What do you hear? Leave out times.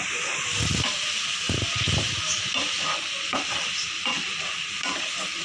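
Chopped tomatoes and garlic sizzling in a frying pan while a plastic spatula stirs them.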